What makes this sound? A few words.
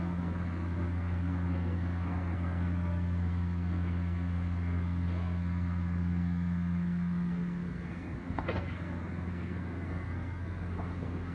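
hum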